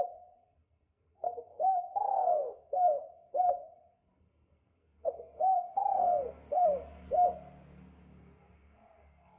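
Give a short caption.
Spotted dove cooing: three phrases of about five notes each, every note a quick looping coo, with short pauses between phrases.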